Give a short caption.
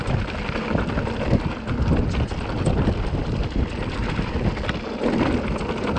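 Wind buffeting the microphone of a mountain bike's handlebar camera, over the rumble of tyres on a dry, stony dirt trail and frequent knocks and rattles of the bike over bumps.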